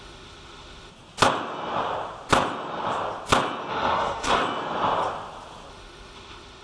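Smith & Wesson M&P22 pistol firing four .22 LR shots, about one a second, each sharp crack followed by a short echo under the shelter's roof.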